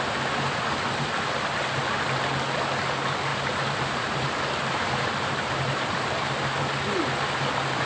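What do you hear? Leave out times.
Small stream running steadily over rocks into a pool.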